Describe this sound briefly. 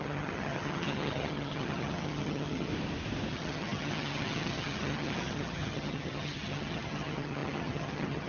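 Steady wind buffeting the microphone of a moving vehicle, with road noise underneath.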